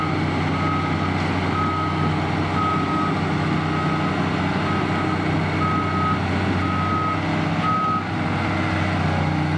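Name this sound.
excavator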